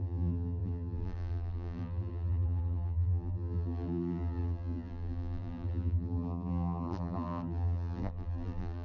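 Third-generation Toyota 4Runner's engine, heard from the hood, revving up and down in repeated throttle blips as it crawls over rocks. A couple of sharp knocks come near the end.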